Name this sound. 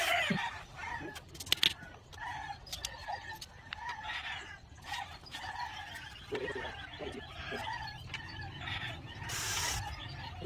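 chicken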